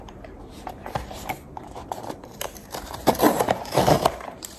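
Small cardboard blind boxes being opened by hand: clicks, scrapes and rustling as the seals are torn and the flaps pulled open, with a louder stretch of rustling about three to four seconds in.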